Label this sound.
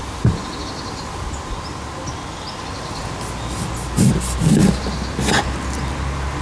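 cookware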